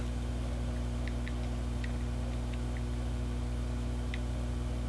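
A steady low electrical hum, with a few faint light ticks as the small laser-cut wooden truss frame is handled and pressed together.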